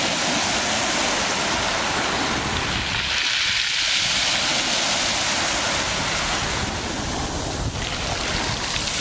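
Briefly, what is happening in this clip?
Sea waves breaking and washing up the shore, with wind buffeting the microphone.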